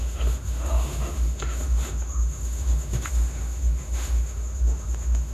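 A cricket trilling steadily and high, over low irregular rumbling and rubbing from a hand-held phone being handled, with a few light clicks.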